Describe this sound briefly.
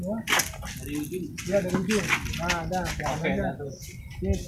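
People talking in the background, their words not clear; only conversation, no other distinct sound.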